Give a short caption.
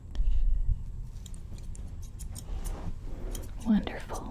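Hair-cutting scissors snipping close to the microphone: a long run of quick, crisp snips.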